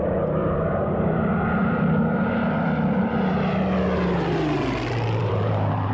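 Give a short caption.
Hawker Hurricane's Rolls-Royce Merlin V12 engine and propeller on a low flypast.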